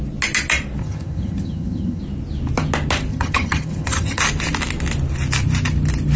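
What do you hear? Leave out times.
Light plastic clicks and taps as toy food pieces are handled. Late on, a small battery-powered toy blender motor starts, its whine rising briefly before it settles into a steady hum.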